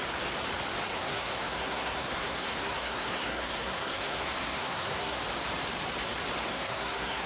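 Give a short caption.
Steady rain falling: an even hiss, with a few faint drop ticks now and then.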